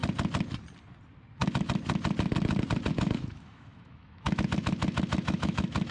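M2 .50-calibre heavy machine gun firing in bursts of automatic fire: a short burst, then two longer bursts of about two seconds each, with short pauses between.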